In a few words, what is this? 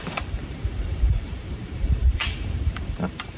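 suppressed rifle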